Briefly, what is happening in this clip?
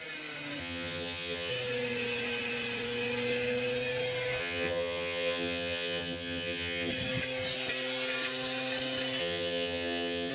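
Washing machine's electric drive motor, torn loose and lying on the ground, running free with a steady whine that creeps slightly up in pitch.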